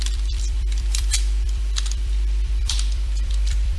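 Computer keyboard keys clicking as code is typed: a handful of irregular keystrokes, the sharpest about three seconds in, over a steady low hum.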